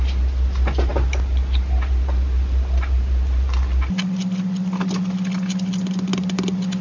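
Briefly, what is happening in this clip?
Small clicks, taps and rustles of hands assembling a pork cutlet sandwich: bread set on plastic wrap, metal tongs placing the fried cutlet, avocado slices laid on top.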